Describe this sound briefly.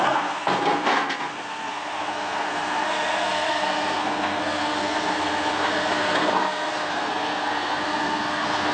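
Engine and hydraulics of a floating excavator running steadily with several held tones, while it digs in the water and dumps its bucket into a steel container.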